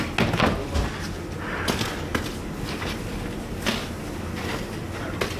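Sharp wooden knocks and taps at uneven intervals, about six in all with two close together near the start: freshly baked Turkish flatbreads landing on a wooden bread peel and the peel knocking against the oven. A steady low hum runs underneath.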